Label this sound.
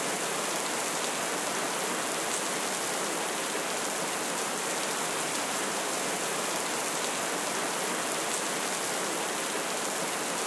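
rain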